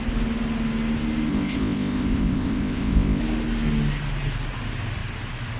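Tour boat's motor running steadily, its note dropping to a lower pitch about three and a half seconds in.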